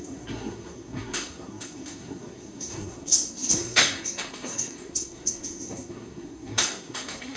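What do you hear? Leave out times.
Creaky old wooden staircase being danced on: irregular knocks and thuds on the steps, with high squeaky creaks between them, over a steady hum.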